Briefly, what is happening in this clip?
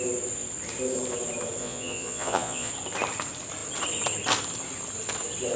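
Insects trilling steadily on one high pitch, over a faint murmur of distant voices, with a few sharp clicks.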